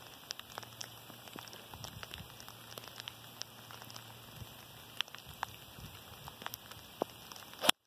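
Steady rain pattering, with many small ticks of drops striking close by. About eight seconds in comes one sharp, loud crack of an iron striking a golf ball, after which the sound cuts out almost completely for a moment.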